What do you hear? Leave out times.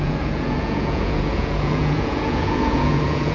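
Renfe Cercanías Civia electric train pulling into a covered underground station: a steady electric hum and a rumble of wheels on rail that grow louder as the train approaches and runs past.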